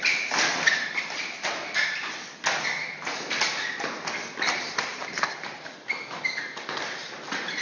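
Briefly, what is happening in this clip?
Rapid, irregular thuds and taps of punches thrown with padded hockey gloves, landing on helmets and bodies as two people trade blows.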